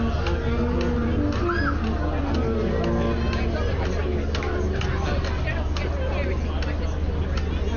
The May Fayre, The Street, South Stoke, UK - The concert band warming up
This is the sound of the concert band warming up their instruments ahead of performing a variety of very jolly numbers to celebrate the 1st of May.
England, UK, 1 May 2017